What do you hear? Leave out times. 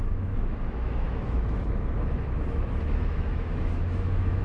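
Street traffic and riding noise from a bicycle moving through city streets: a steady low rumble.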